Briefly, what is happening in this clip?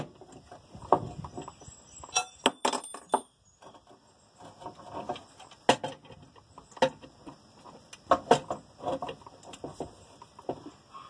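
Hand tools and metal parts clinking and knocking irregularly, many short sharp taps and clatters, during hands-on work on a diesel pickup's fuel system.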